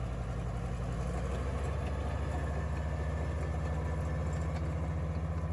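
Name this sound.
tank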